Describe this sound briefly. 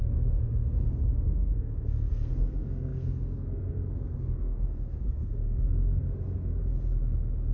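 A vehicle driving slowly over a snow-covered road, heard from inside the cabin: a steady low rumble of engine and tyres, with scattered faint crackles.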